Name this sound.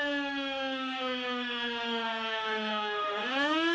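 siren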